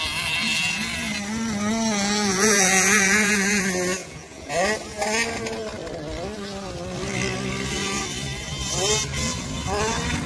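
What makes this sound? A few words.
dirt bike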